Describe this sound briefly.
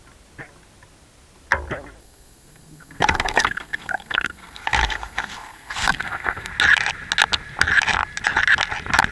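A camera in a waterproof housing plunging into the water and sinking.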